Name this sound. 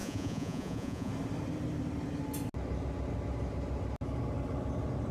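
engine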